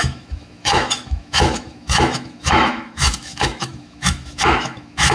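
Steel cleaver chopping on a wooden cutting board: about a dozen sharp knocks, roughly two a second.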